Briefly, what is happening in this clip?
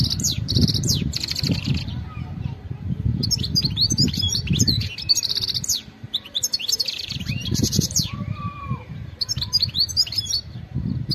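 European goldfinch singing.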